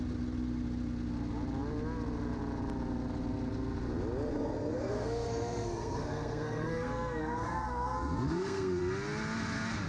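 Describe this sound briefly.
Snowmobile engine idling.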